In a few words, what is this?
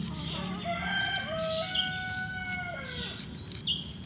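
rooster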